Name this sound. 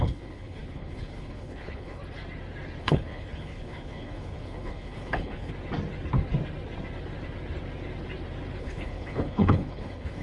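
trailer side board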